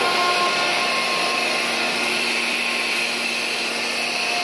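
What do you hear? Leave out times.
Sullivan-Palatek 50 hp rotary screw air compressor running: a steady, loud whine and rush with several fixed tones.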